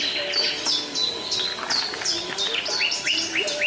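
Several songbirds singing at once in the lakeside trees: a busy mix of short, high chirps and falling whistles, with a quick series of alike falling notes in the second half.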